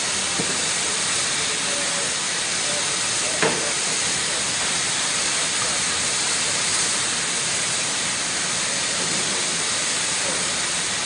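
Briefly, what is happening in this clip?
LMS Class 5 steam locomotive standing in the station, letting off a steady hiss of steam.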